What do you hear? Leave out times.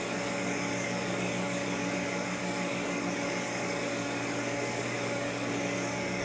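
Steady hum and hiss of a TIG arc from a Miller Dynasty 400 welding thin-wall stainless steel tubing as it turns on a motorized pipe positioner.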